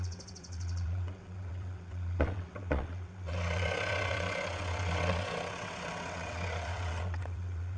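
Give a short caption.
Cordless jigsaw cutting a curve through plywood roof decking.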